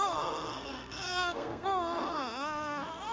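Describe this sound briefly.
An infant crying: a steady run of short wails, each rising and falling in pitch, with a few breathier, rougher cries mixed in.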